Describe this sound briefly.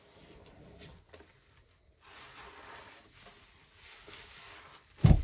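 Hands squishing and swishing a soapy sponge through thick, foamy scouring-powder paste in a tray, soft wet rustling and squelching.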